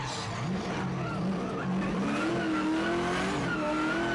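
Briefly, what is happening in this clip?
LS-swapped V8 of a 1000 hp BMW E92 M3 drift car heard from inside the cabin, its revs rising and falling again and again while drifting, with tyres skidding.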